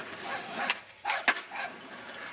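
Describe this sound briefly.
Skateboard clacks and knocks on concrete: a few scattered sharp hits.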